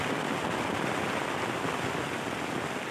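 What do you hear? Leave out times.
Heavy rain falling steadily on bamboo leaves, foliage and leaf-littered ground: a dense, even hiss made of countless fine drop impacts.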